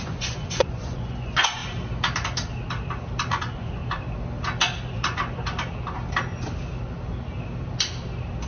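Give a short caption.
A wrench clicking and clinking against metal as the mounting bolts of an air compressor's electric motor are broken loose, a run of short irregular clicks. Under it runs a steady low hum of an engine-like machine.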